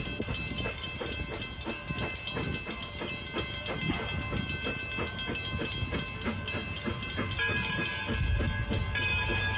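Edison No.1 4-4-0 steam locomotive running with a steady rapid beat of knocks. About seven and a half seconds in its whistle starts, one steady note that grows louder, over a heavier low rumble.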